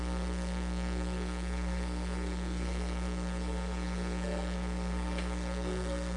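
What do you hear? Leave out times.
Loud, steady electrical mains hum through the sound system, with faint soft notes shifting underneath.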